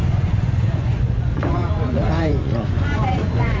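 Busy street-market ambience: a steady low motor rumble runs throughout, with people's voices talking about one and a half seconds in and again near the end.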